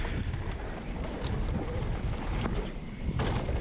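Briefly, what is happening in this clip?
Wind buffeting an action camera's microphone on a mountain bike riding fast down a dirt singletrack, with tyres rumbling and scattered clicks and rattles from the bike over bumps.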